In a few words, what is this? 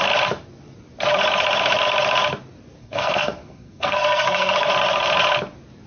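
sewing machine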